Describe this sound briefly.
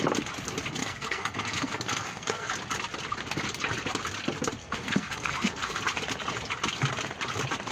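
Fish flapping and slapping inside a woven bamboo fish trap and tumbling out onto a wooden boat deck, with the trap's bamboo rattling: a continuous, irregular clatter over the wash of the sea.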